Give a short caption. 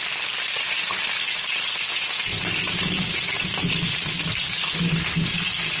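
Boiled hen pieces sizzling steadily in hot oil in a frying pan, shallow-fried to brown them golden, with scattered clicks of metal tongs turning the pieces.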